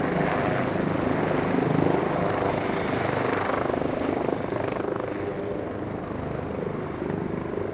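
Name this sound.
helicopter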